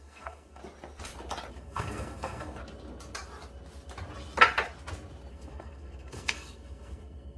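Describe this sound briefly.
Groceries and clear food containers being set onto refrigerator shelves: scattered clunks and rustles.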